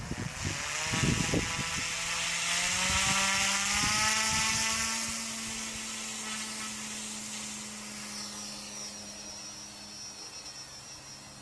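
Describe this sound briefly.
Goosky Legend S1 electric RC 3D helicopter spooling up.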